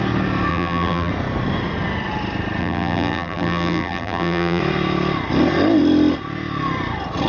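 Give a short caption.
YX 160cc four-stroke single-cylinder pit bike engine under way on the road.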